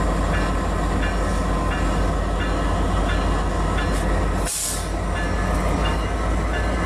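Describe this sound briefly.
Union Pacific diesel locomotive No. 8627 leading a coal train, running slowly past with a steady low engine drone and the rumble of the train on the rails, with a few short clicks.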